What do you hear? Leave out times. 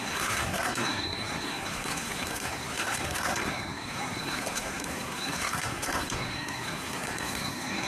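Biscuit tray packing machine running.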